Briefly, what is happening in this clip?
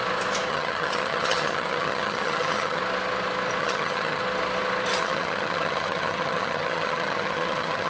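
A motor running with a steady, unchanging hum.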